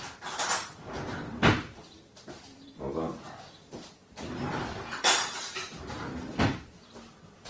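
Kitchen handling clatter: three sharp knocks of containers or utensils being picked up and set down, the loudest about five seconds in, with quieter shuffling and handling noise between them.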